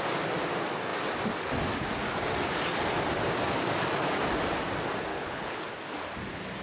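Rushing, breaking white water of a fast-sailing catamaran's wake and the surrounding sea, with wind across the microphone. The noise swells a little louder in the middle and eases toward the end.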